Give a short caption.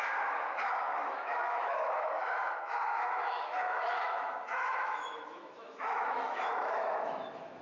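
Dog barking and yipping almost without pause, in quick repeated calls.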